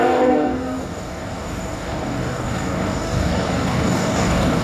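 The air horn of a CSX diesel freight locomotive sounds a steady chord that stops about half a second in. After it comes the steady low rumble of the locomotive's diesel engine, mixed with the rushing hiss of snow thrown aside by its plow, growing gradually louder as the train approaches.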